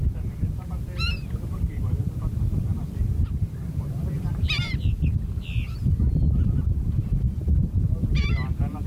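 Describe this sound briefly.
Gulls calling: about a dozen short cries scattered throughout, over a steady low rumble.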